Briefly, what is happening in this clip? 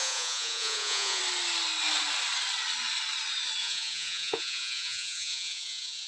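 Angle grinder with a sanding disc running at a steady pitch against a piece of sonokeling root wood.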